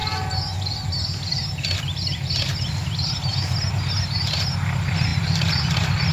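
The horn of a distant CC201 diesel locomotive sounds one steady chord that fades out about half a second in. A run of short high chirps follows, repeating about twice a second over a low steady rumble that grows slightly louder.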